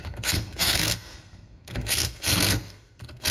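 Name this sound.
impact driver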